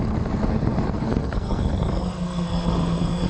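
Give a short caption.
Quadcopter's electric motors and propellers whirring steadily in flight, heard close up from the camera on its frame.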